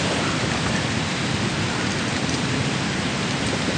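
Steady, even outdoor background hiss, with a faint click just after the start.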